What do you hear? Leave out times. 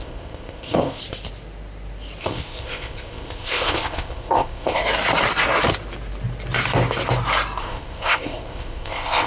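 Paper and cardboard being handled: album booklet pages turned and card pieces slid against a cardboard box, giving soft rustles, slides and light taps at irregular intervals.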